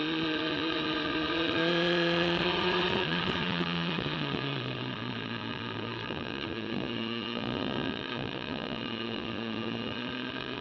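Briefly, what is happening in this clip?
Motorcycle engine at speed on a race track, its revs falling and rising with throttle and gear changes.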